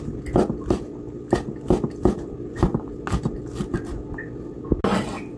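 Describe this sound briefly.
Chinese cleaver chopping on a bamboo cutting board: sharp, irregular knocks of the blade on the board, in quick runs with pauses between, over a steady low hum.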